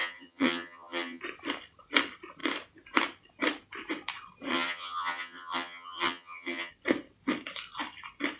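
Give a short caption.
Crushed flavoured ice being bitten and chewed in big mouthfuls.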